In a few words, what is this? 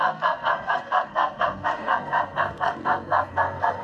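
steam locomotive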